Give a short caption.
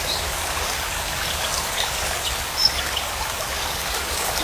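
Running water: a stream's steady rush with a low rumble and scattered short high chirps.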